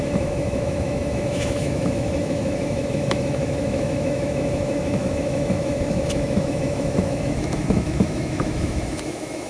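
A small boat motor idling with a low rumble and a steady hum. The hum stops about seven seconds in, and the rumble drops away near the end.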